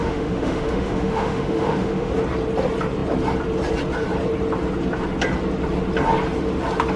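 Wooden spatula stirring and scraping a thick flour-and-butter roux around a cast iron skillet, in irregular scrapes and light knocks against the pan, over a steady hum.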